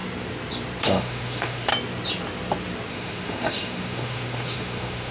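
A few sharp clicks and taps from handling the motorcycle's rear brake caliper parts, the loudest about half a second in. Short falling chirps of a small bird come about once a second over a steady low hum.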